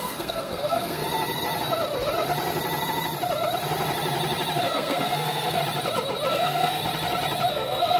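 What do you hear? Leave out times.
Backyard railroad train running along the track while pushing a homemade snow plow.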